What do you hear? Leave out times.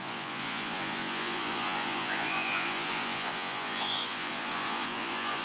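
Steady rushing outdoor background noise.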